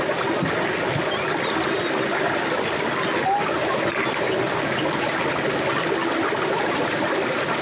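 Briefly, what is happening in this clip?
Shallow stream trickling steadily over stones.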